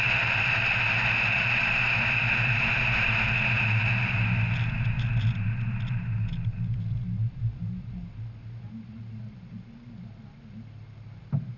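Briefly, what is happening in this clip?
A car driving along at road speed, with a steady hum of engine, tyre and wind noise.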